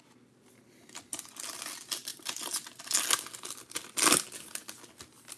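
Wrapper of a 2020 Bowman Chrome baseball card pack crinkling and tearing as it is ripped open by hand, with the loudest rip near the end.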